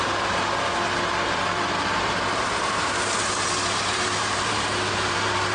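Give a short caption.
Diesel engine of a crawler dragline excavator running steadily under load, a constant low hum with a broad even rush over it.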